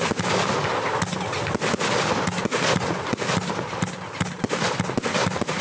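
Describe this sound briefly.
Ziegelstein by Vivid Pyrotechnics, a 120-shot, 30 mm F3 fan compound firework, firing continuously: a rapid, unbroken run of tube launches and bursts with no pauses.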